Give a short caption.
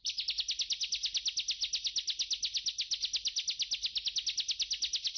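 Ciblek (bar-winged prinia) calling in a fast, unbroken string of high chirps, with a few brief breaks.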